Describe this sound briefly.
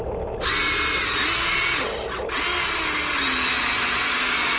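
Small electric motors of a Huina 1593 RC excavator whining as it works its boom and tracks, pushing the bucket into the ground to lever itself up a slope.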